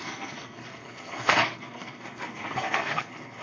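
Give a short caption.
Clear plastic bag crinkling and rustling as hands rummage through it for loose Lego pieces.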